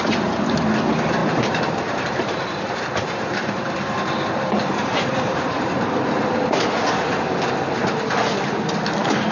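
Steady low background hum with faint handling noise, and two short sharp knocks about four and a half and six and a half seconds in.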